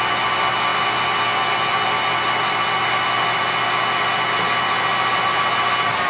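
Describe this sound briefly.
Microweily TY-1660S 16" x 60" gap-bed lathe running under power.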